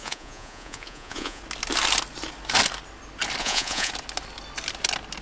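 Snack bag of tofu crackers rustling and crinkling in irregular bursts as it is handled and crackers are taken out, over the steady hum of an electric fan.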